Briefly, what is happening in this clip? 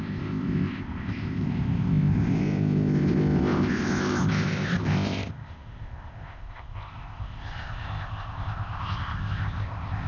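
Several racing ATV engines revving hard, pitch climbing and dropping repeatedly as the quads accelerate and shift.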